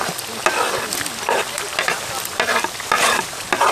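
Hot oil in a wok sizzling as sliced shallots are tipped in from a wooden board, with sharp, irregular pops and crackles a few times a second.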